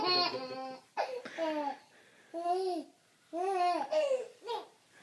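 Baby laughing hysterically in high-pitched squealing bursts, each rising and falling in pitch, about a second apart. A man's deep laugh joins in over the first second.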